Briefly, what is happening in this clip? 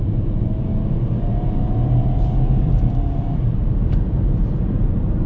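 Hyundai Kona N's 2.0-litre turbocharged four-cylinder engine running steadily under way, mixed with a constant road and tyre rumble.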